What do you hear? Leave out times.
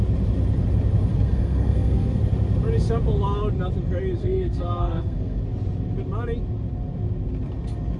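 Peterbilt 389 semi truck's diesel engine running steadily at road speed, a constant low drone with road noise, heard from inside the cab.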